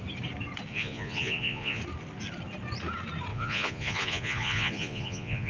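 Small birds chirping, with many short high chirps throughout. A few sharp clicks cut in, about half a second in and twice around three and a half seconds in.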